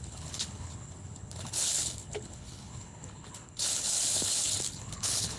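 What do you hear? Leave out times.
Hands scooping loose shredded vegetable strips and pressing them into a plastic bag: rustling shreds and crinkling plastic in several short bursts.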